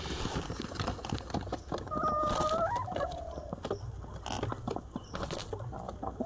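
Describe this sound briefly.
Pigeons moving about a wooden loft: scattered scratches, knocks and scuffling throughout.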